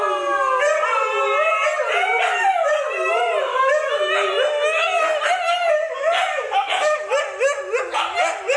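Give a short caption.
Several Siberian huskies howling together, many overlapping howls wavering up and down in pitch.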